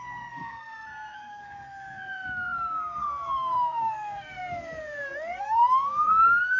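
An ambulance siren on a slow wail, rising and falling about once every five seconds. Under it, a second siren from the departing fire engine slides steadily down in pitch. Engine and wet-road tyre noise get louder about five and a half seconds in as the ambulance comes close.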